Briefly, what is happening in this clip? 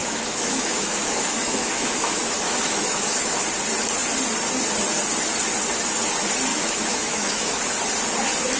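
Pan of green beans boiling in water on a gas stove: a steady bubbling hiss with a few faint pops.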